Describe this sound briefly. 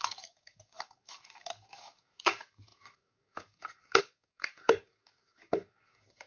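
Clear slime squished and kneaded by hand in a glass dish: irregular wet pops, clicks and crackles.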